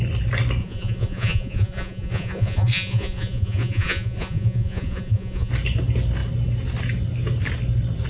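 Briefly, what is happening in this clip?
Close-miked chewing of soft food (pepper steak and vegetables): many small, irregular mouth clicks and smacks with no words, over a steady low hum.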